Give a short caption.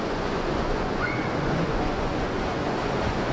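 Ocean surf breaking offshore and washing up the sand around the pier pilings: a steady, unbroken rush of waves.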